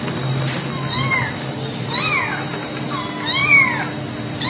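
Young kittens mewing faintly: about four short, high-pitched mews roughly a second apart, each rising and then falling in pitch.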